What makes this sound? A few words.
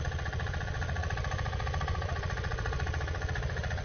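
power tiller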